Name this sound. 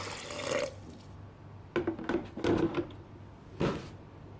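blender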